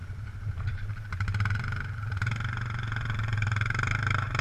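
Dirt bike engine running under load, its revs and loudness building steadily over a few seconds as it pulls along.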